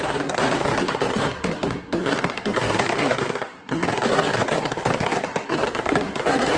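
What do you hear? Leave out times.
Daytime aerial fireworks barrage: many small salutes bursting overhead in a loud, rapid, continuous string of bangs.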